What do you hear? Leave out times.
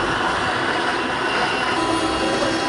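Home-built CoreXY CNC router milling wood.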